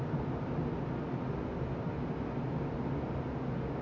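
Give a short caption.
Steady low mechanical hum and rumble of workshop machinery or a fan.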